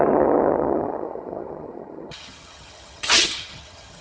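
Shots from a .22 Weihrauch HW97K spring-piston air rifle with pellet hits on apples: a long, muffled whoosh that fades over about two seconds, then a single sharp crack about three seconds in.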